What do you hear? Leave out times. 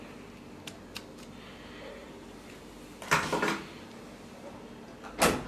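Hard plastic clicks and knocks as a GoPro camera and its waterproof housing are handled.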